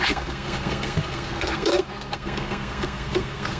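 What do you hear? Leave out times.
A cardboard box being handled and folded.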